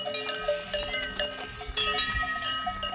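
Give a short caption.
Many cowbells on a passing herd of Montbéliarde cows, ringing and clanking out of step with one another, a jumble of bell tones at many different pitches.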